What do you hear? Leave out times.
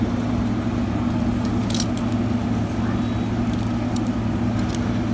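A steady mechanical hum: a constant low drone with an even rushing noise over it, like a running motor or appliance, with a few faint clicks.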